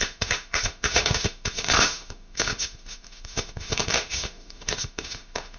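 Oracle cards being shuffled and handled: a run of quick papery rustles and flicks, with one sharper snap about two seconds in.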